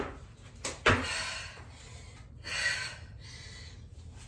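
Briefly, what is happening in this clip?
Ninja jump tucks: knees and shoes thudding on an exercise mat over concrete, about six sharp landings spread unevenly, with hard breathing between them.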